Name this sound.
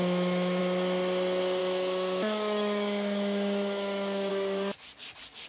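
palm sander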